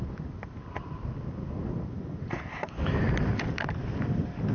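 Wind buffeting the microphone: a low rumbling noise that grows louder a little under three seconds in.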